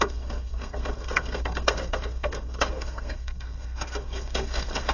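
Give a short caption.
Irregular small clicks, taps and scrapes of hands working inside a metal desktop PC case, driving motherboard screws with a precision screwdriver and handling the cables. A steady low hum runs underneath.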